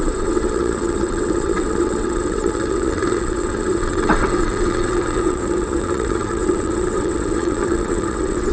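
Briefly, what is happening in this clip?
An engine idling steadily.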